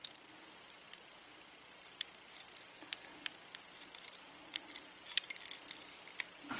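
Steel tweezers clicking and scraping faintly against a brass Sargent lock cylinder as springs and pins are pulled from its pin chambers, in scattered sharp ticks, with a short rub about six and a half seconds in.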